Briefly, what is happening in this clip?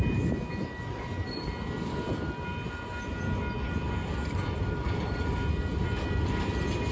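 Long freight train of double-stack intermodal well cars rolling past at close range: a continuous rumble and clatter of steel wheels on the rails.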